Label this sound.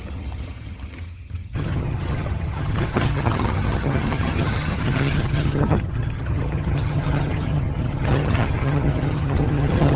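wind noise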